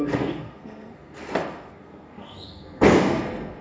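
A single loud, sudden thud or bang about three seconds in, fading over about a second, with a softer knock about a second and a half earlier.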